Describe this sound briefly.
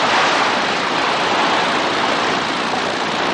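Hovercraft speeding over water.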